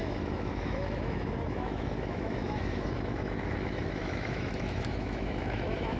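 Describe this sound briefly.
Heavily loaded river passenger launch passing at speed: a steady, loud low engine thrum with the wash of its bow wave, and voices mixed in.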